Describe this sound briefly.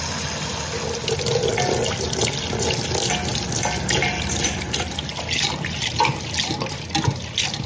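Tap water running into a metal bowl of bean sprouts and garlic chives in a sink, with splashing as hands swish and rinse the vegetables.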